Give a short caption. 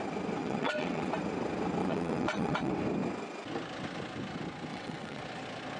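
Caterpillar D7 crawler bulldozer's diesel engine running, with a few sharp clanks.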